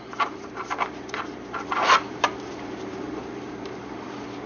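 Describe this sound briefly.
Paracord being picked apart and pulled free from a woven knife-handle wrap: scattered clicks and taps of a thin metal pick against the cord and handle, with short rustles of cord rubbing and sliding.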